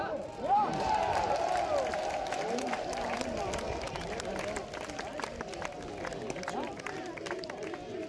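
Football crowd cheering and shouting at a goal, with scattered clapping. The noise jumps up about half a second in and then slowly dies down.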